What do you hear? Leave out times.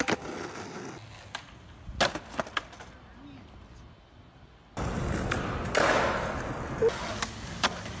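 Skateboards rolling over asphalt, brick and concrete, with repeated sharp clacks of tails popping and boards landing during flip tricks.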